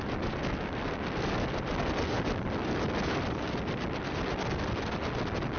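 Heavy wind buffeting the microphone of a rigid inflatable speedboat running at speed, mixed with the rush of water and spray off the hull.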